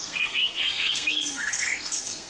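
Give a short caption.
Birds singing.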